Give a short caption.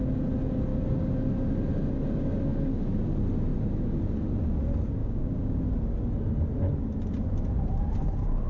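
Audi B9 RS4's twin-turbo V6 with a Milltek exhaust, heard inside the cabin, accelerating hard up through the gears. The pitch rises.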